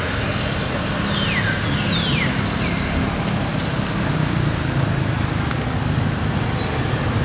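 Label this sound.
animal calls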